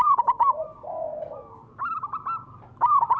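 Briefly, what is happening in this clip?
Zebra dove (perkutut) cooing.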